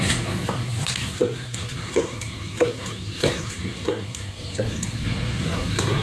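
Light clicks and taps repeating about every two-thirds of a second, from hands working the motorcycle's front brake during bleeding, over a low steady hum.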